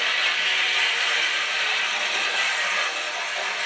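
Model train running on its track: a steady mechanical whir and clatter, dulled and hissy from being played back off an old videotape.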